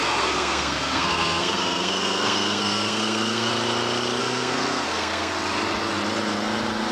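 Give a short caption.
Steady road noise heard from inside a moving car in traffic.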